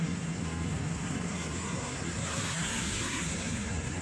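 A vehicle's engine running steadily with road and wind noise, heard from aboard the moving vehicle.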